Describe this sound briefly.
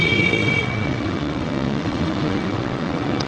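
Street ambience: steady traffic and crowd noise.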